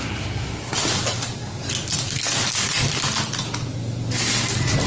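Plastic packaging rustling and crinkling in several bursts with small clicks as it is handled.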